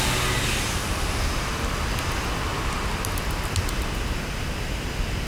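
Handling noise as a charger cable and plug are fiddled with at the recording device: rustling at the start and a few faint clicks around the middle, over a steady low rumble.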